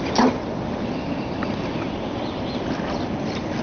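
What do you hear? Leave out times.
Steady outdoor background noise.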